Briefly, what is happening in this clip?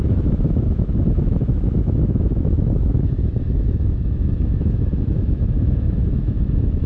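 Wind rushing and buffeting over a camera microphone on a moving motorcycle: a loud, steady rush with the rumble of the ride underneath.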